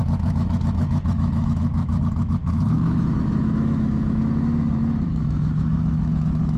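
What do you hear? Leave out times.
Engine of a Bronco-bodied off-road race car running loud and steady under load.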